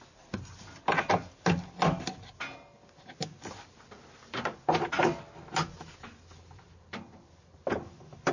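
XLR cables being handled and their plugs pushed into the input sockets on the backs of powered studio monitors: a series of short clicks and knocks in several clusters, with cable rubbing between them.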